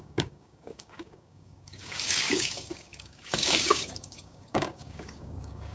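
Water poured from a plastic bucket splashing onto tiled steps in two gushes, one about one and a half seconds in and another about three and a half seconds in, with a few light knocks in between.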